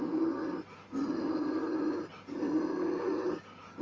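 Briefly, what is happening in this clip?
A man's low guttural growl vocals, extreme-metal style, sung into a microphone as a string of rough growls.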